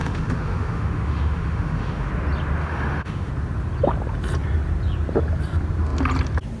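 A person gulping water down fast from a thin disposable plastic water bottle. The bottle crackles and clicks as it is gripped and tipped up, with a few sharp plastic crackles in the second half.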